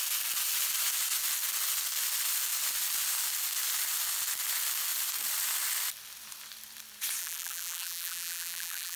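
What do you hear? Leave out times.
Sliced beef frying in a hot oiled steel pan, a loud steady sizzle.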